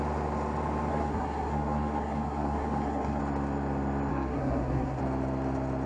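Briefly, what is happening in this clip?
A 2002 Polaris Sportsman 700 ATV's engine runs steadily under load while the ATV plows snow, its pitch shifting up and down a few times with the throttle.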